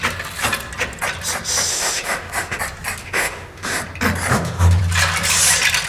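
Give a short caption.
Amplified scratching, crackling and buzzy rubbing noises from coins scraped across almglocken, mixed with paper being crumpled, over a low buzz that comes and goes.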